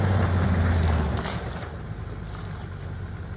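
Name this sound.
SUV engine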